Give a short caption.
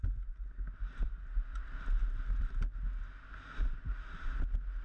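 Wind buffeting the microphone of a helmet-mounted action camera on a fast downhill mountain-bike run, with the Giant Glory downhill bike's tyres rolling over dirt and gravel and the bike knocking and rattling on every bump.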